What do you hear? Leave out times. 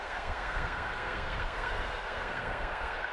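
Passenger coaches running past close by, their wheels clattering rhythmically over the rail joints.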